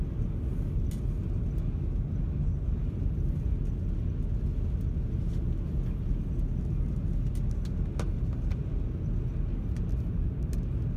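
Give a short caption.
Steady low rumble heard aboard a car ferry: the ship's engines droning together with the noise of wind and water.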